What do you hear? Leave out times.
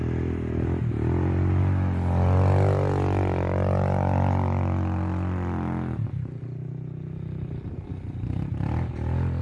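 Quad bike (ATV) engine running and revving as it drifts through snow, its pitch rising and falling.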